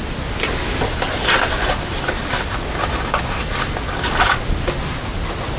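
Cardboard packaging and paper inserts being handled and set down: scattered, irregular light taps and clicks with brief rustles.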